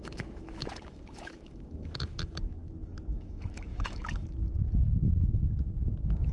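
Short, scattered splashes and sloshing of lake water right beside a float tube, where a small rainbow trout lies in the landing net, with a low rumble about five seconds in.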